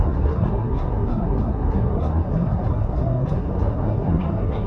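Steady cab-interior drone of a Scania R440 truck at highway cruise: diesel engine rumble and road noise, with faint light ticks a few times a second over it.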